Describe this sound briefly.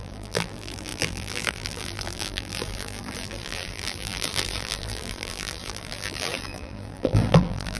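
Plastic parcel packaging crinkling and rustling as hands tear it open, with many small sharp crackles.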